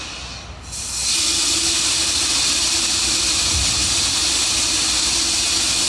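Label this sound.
rocket venting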